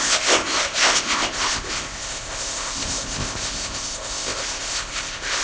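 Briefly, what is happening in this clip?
Steel wool scrubbing stripper-wet paint on a steel engine lid in quick, steady back-and-forth strokes. This is the wet-scrubbing stage of chemical paint stripping.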